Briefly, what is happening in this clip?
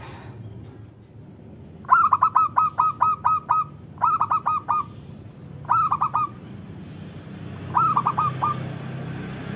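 Zebra dove (perkutut) cooing in five bursts of quick repeated notes.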